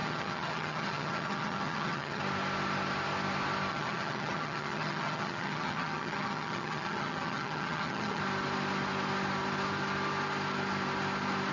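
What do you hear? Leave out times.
Exquisit MU 3002 stand blender's 500-watt motor running steadily, its four stainless steel blades churning an orange liquid mix in the jug: a loud, steady hum with a whine over it, a little bit noisy.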